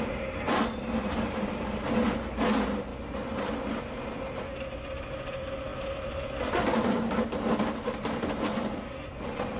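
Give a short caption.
Electric sectional drain-cleaning machine running steadily, its spinning steel cable being fed down a clogged dishwasher drain line, with several sharp knocks as the cable works along the pipe.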